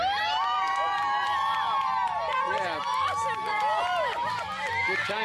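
A group of voices yelling together in long, drawn-out overlapping calls that rise and fall in pitch, without words.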